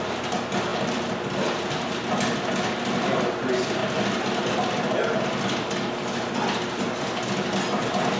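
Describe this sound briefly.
Indistinct talking among several people over a steady machine hum, with popcorn being scooped and poured into large plastic bags.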